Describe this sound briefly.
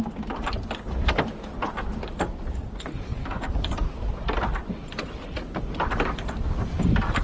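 Irregular knocks and clatter, many sharp strokes at uneven spacing, over a continuous low rumble.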